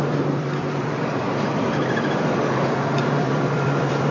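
Cabin noise inside a passenger van on the road: a steady low engine hum over a constant rush of road and tyre noise.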